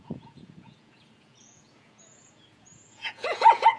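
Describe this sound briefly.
Zebra barking.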